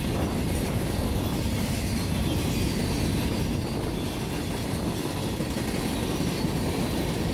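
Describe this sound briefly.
Freight train's boxcars and tank cars rolling past close by: a steady, loud rumble and rattle of steel wheels on the rails, clicking over the rail joints.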